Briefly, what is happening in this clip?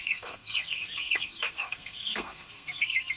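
A flock of young ayam kampung (village) chickens peeping and chirping continuously in many short overlapping high calls.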